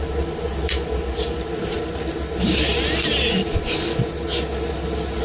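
Handling noise from the parts of a scooter hub-motor kit: a single sharp click about a second in and a brief rub or rustle of plastic near the middle, over a steady low hum.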